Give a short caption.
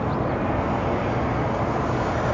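Calm harbour ambience: a steady low rumble of distant road traffic and city noise.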